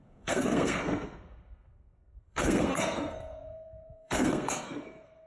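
Degtyaryov DPM light machine gun (7.62x54R) firing three short bursts of automatic fire: about half a second in, about two and a half seconds in, and just before four and a half seconds in. Each burst trails off in echo.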